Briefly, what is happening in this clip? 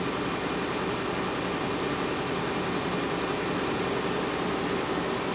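Steady machinery drone of a high-speed web offset press running, an even rushing noise with a faint constant hum that holds level throughout.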